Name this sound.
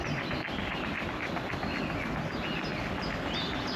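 footsteps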